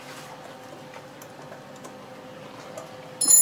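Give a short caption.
Hand tools being handled on metal fittings: scattered light clicks and taps.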